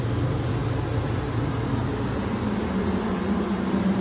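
A steady low mechanical hum with a hiss over it, even throughout, and a few faint ticks.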